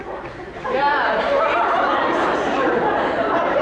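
Many voices talking at once in a dense, continuous chatter that swells up about a second in.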